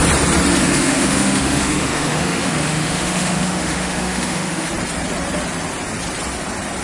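A motor vehicle's engine running, its low hum fading out about halfway through, over a steady rushing hiss.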